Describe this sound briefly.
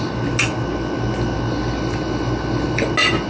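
Pomelo being eaten: quiet chewing with a few sharp clicks.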